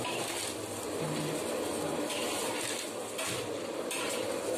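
Kitchen handling noise: clatter and clinks of dishes and utensils and the crackle of thin plastic food trays as fried chicken pieces are set into them, with several short sharp clicks over a steady hiss.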